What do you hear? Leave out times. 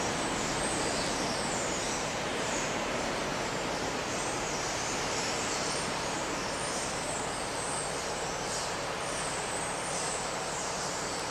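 Freight train box wagons rolling over the rails and pointwork, the rumble slowly fading as the tail of the train draws away. High squeaks come and go, with a steady low hum underneath.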